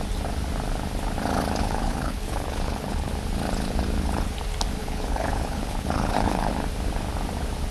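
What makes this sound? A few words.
cat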